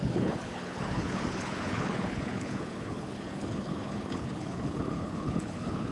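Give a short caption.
Motorcycle running steadily at road speed, its engine hum mixed with gusty wind buffeting on the microphone.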